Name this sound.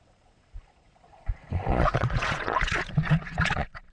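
water splashing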